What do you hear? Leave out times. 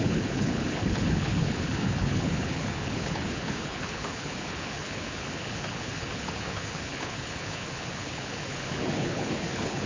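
Heavy rain falling steadily, with rolling thunder.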